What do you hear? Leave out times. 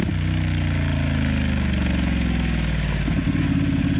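Honda Transalp XL750's parallel-twin engine running under a rider's throttle, its note repeatedly climbing and dropping as it accelerates and eases off.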